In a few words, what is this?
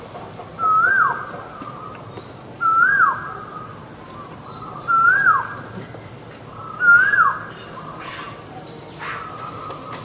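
bird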